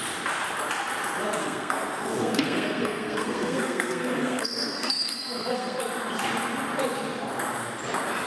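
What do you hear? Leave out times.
Table tennis ball clicking off bats and the table in rallies, a quick run of sharp ticks throughout, with voices talking in the background.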